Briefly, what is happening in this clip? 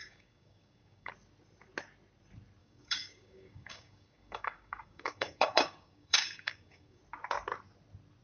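Small plastic spice containers and their lids being handled: irregular clicks, taps and knocks as lids are lifted, set down and pressed back on.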